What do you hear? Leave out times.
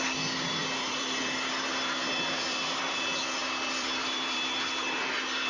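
Steady whir of motor-driven fan machinery with a constant low hum.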